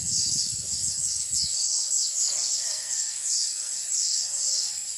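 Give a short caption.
Many small birds chirping together in a dense, continuous chorus of rapid, short, falling chirps, over a steady high-pitched hum.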